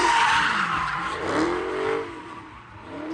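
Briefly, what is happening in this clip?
A Dodge Charger doing donuts.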